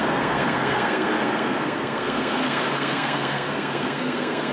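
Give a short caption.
A V/Line VLocity diesel railcar running, a steady multi-toned engine drone.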